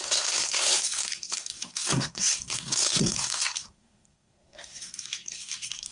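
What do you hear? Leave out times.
Paper and plastic-sleeved prints rustling and crinkling as they are handled and packed into a cardboard box, with a few knocks of the box being moved.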